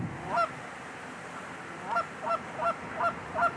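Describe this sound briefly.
Canada geese honking overhead: a few single honks.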